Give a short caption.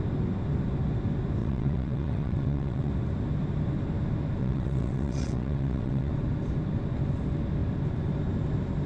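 Jet airliner cabin noise during taxi.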